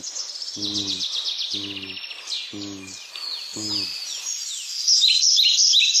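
Birds singing: dense, rapid chirps and trills repeated over and over, getting louder about five seconds in. Under them for the first four seconds a low, steady-pitched hum pulses about once a second.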